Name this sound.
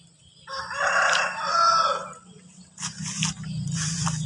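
rooster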